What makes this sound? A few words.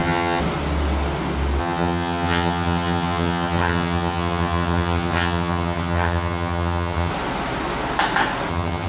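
mouse click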